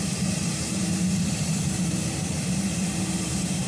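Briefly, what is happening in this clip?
Electric multiple unit standing at the platform, its onboard equipment giving a steady hum.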